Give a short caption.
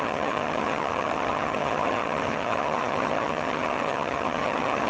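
River water rushing over a rock ledge and churning in a rock pool: a steady, even rush of white water.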